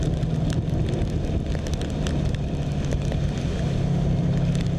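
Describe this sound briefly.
Rewaco trike's engine running steadily as it is ridden along a wet road, with wind and rain noise on the handlebar-mounted camera's microphone.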